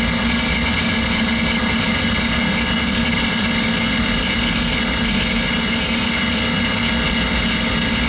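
Cordless 4 CFM refrigeration vacuum pump running steadily with its gas ballast open, pulling a rooftop unit's refrigerant system down into vacuum. It gives an even, unchanging drone with a strong low hum.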